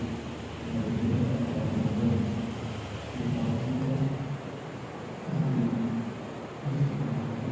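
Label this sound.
chanting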